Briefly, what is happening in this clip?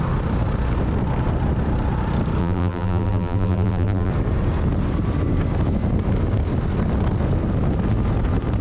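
Rental go-kart running flat out on track, heard onboard.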